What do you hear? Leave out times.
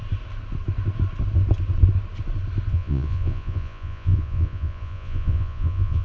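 Footsteps climbing sandy log trail steps, heard mostly as dull, irregular low thuds and rumble from the handheld camera jostling on the microphone, over a faint steady hum.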